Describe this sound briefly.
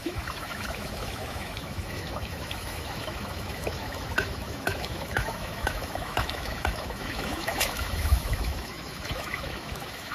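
Shallow canal water running steadily.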